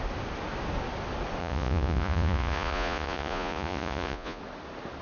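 Sea waves washing on the shore with wind buffeting the microphone; a louder surge comes about two seconds in, and the sound drops suddenly a little after four seconds.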